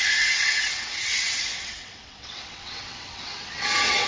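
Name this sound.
angle grinder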